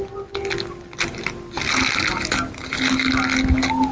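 Crinkling plastic packaging and small clicks as a cable is handled and drawn out of its bag, in irregular bursts that get busier about halfway through.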